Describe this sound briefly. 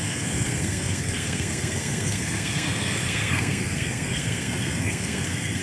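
Steady low outdoor rumble.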